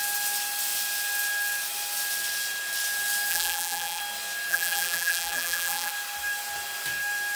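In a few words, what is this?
vacuum cleaner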